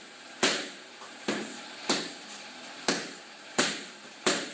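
Boxing gloves striking hand-held focus mitts during pad work: six sharp smacks in an uneven run, a little under a second apart, each with a short room echo.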